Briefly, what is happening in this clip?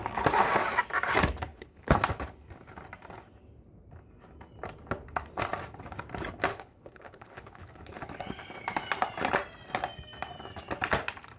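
Cardboard box and clear plastic packaging being handled: irregular clicks, taps and crinkling as the box is tipped, its inner tray slid out and the plastic bag holding the figure is handled, with a few short squeaks of plastic rubbing.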